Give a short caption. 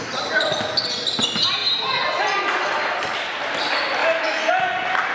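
Live game sound in a school gymnasium: a basketball dribbling on the hardwood court amid crowd chatter and shouts, echoing in the large hall.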